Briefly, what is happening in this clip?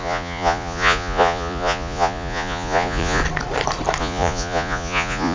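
Crunching and chewing of a slate bar.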